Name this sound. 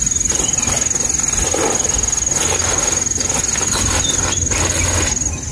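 insect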